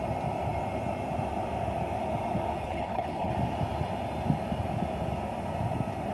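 Distant jet engines of a Cambodia Angkor Air Airbus A321 running steadily as it rolls slowly along the runway: a constant hum over an uneven low rumble.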